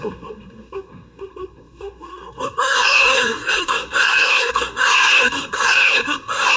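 Newborn baby crying: small fussing whimpers at first, then from about three seconds in loud, rhythmic wails, roughly one cry a second.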